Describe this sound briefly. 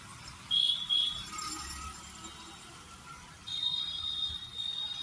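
Street traffic ambience.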